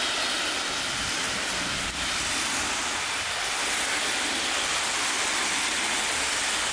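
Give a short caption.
Steady hiss of rain falling and of traffic on a wet road, with no rhythm or distinct events.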